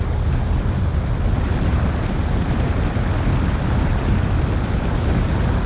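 Wind rushing over a car-mounted camera's microphone, with the low rumble of a car driving slowly on a gravel road. The noise stays steady throughout.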